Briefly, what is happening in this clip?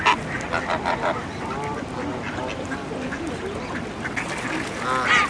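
A flock of mallard ducks and Canada geese quacking and honking while crowding to be fed.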